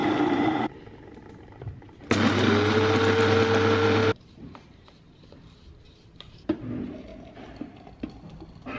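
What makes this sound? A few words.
coffee grinder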